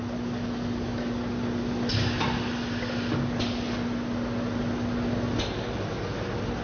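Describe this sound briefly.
Bottling line running: a steady drive hum with a constant low tone from the rotary accumulation table and conveyor, with a few short clatters of empty plastic bottles knocking together on the turntable.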